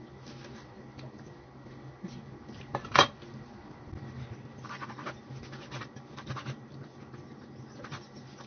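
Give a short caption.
Kitchen knife dicing raw chicken breast on a wooden cutting board: irregular knocks of the blade against the board.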